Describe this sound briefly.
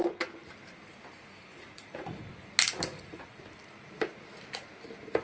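Scattered clicks and light knocks of a stainless steel mixer-grinder jar and its lid being handled and fitted together.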